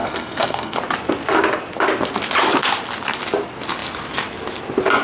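Clear plastic wrapping being peeled and pulled off a phone box, crinkling and crackling irregularly, with a sharper crackle about two and a half seconds in and another near the end.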